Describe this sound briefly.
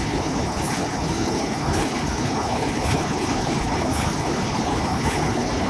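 Emme Elle LBAS high-gloss polishing machine running with a steady mechanical noise as its rotating, oscillating polishing rollers work over the table.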